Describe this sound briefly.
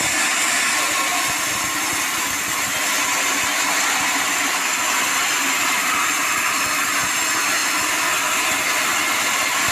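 Band sawmill running, its blade cutting lengthwise through a hard acacia log as a steady mechanical noise.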